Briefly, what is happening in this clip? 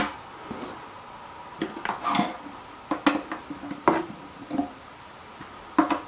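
Irregular small clicks and taps of metal and plastic parts as the handle of a .22 powder-actuated nail gun is fitted back on and its bolts are turned with a hand driver.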